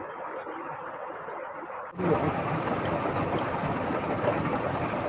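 Steady rushing water of a nearby stream, with no pitched sound in it. It is fainter at first and jumps abruptly to a louder, even rush about one and a half seconds in.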